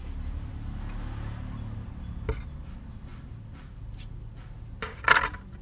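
Hand shears cutting thin brass sheet, with small snips and clicks as the blades close. Near the end the cut-off brass strip drops onto the concrete bench with a short metallic clatter, the loudest sound here. A low steady rumble lies underneath.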